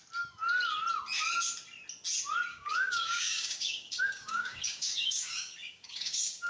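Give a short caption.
Caged pet parrots (rose-ringed parakeets and budgerigars) calling constantly: a stream of short chirps that rise in pitch, mixed with harsh, shrill squawks.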